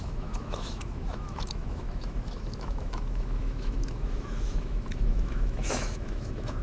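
People eating chicken biryani: chewing with small irregular clicks and scrapes over a steady low rumble, and one brief louder sound about five and a half seconds in.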